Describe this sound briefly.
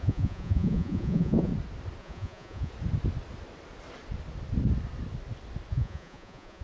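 Paslode gas-powered framing nailer shooting nails into pine framing timber.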